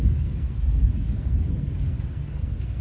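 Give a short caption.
A peal of thunder rumbling low and slowly dying away, with rain falling steadily underneath.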